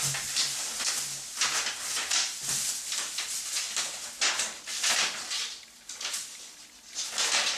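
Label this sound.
plastic bag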